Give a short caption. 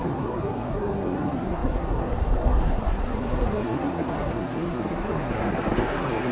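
Muffled rushing of sea water heard underwater through a GoPro's waterproof housing, a steady noisy wash.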